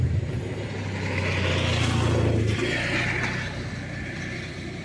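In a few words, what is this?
engine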